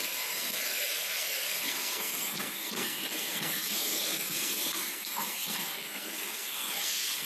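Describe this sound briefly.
Water spraying from a hose spray nozzle onto a wet rug: a steady hiss, with a few short knocks and splashes along the way.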